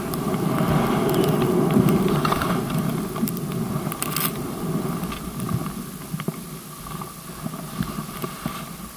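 Skis sliding through deep powder snow, a steady low rushing noise that fades over the second half as the skier slows, with a few faint clicks.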